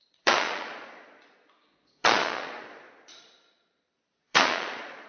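.45 ACP pistol shots on a firing line: three shots about two seconds apart, each a sharp crack that rings out in a long echo. Faint light clicks come between them.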